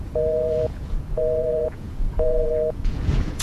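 Telephone busy signal heard through a phone handset: a two-tone beep that sounds for half a second and stops for half a second, three times. The line is engaged, so the call does not go through.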